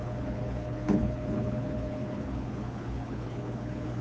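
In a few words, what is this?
machine hum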